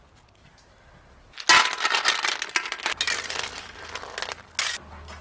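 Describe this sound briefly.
Sea snail shells poured into a shallow metal pan, clattering against the metal and each other.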